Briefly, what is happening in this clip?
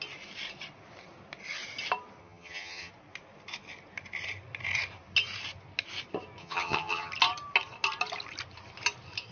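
A small knife blade scraping the wet surface of a block of edible stone in many short, quick strokes, shaving off the last of its gritty outer layer.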